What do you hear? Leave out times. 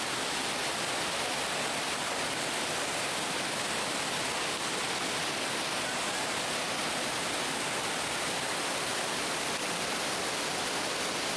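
Waterfall pouring into a plunge pool: a steady, loud rush of falling water.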